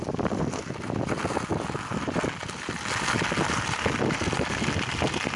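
Wind buffeting the microphone while an electric bike rolls fast over a sandy, shell-strewn track, its tyres giving a steady gritty crackle.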